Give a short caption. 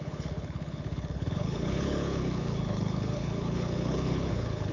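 KTM RC sport bike's single-cylinder engine running steadily as it is ridden slowly.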